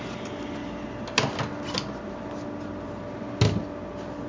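Sharp clicks from a 3.5-inch floppy drive being unplugged and lifted out of an opened IBM PS/2 Model 50: a few clicks about one and a half seconds in, then a louder knock a little after three and a half seconds in. A steady low hum runs underneath.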